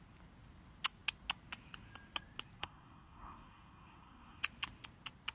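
Two quick runs of sharp ticking clicks, about four to five a second: nine clicks from about a second in, the first the loudest, then six more near the end.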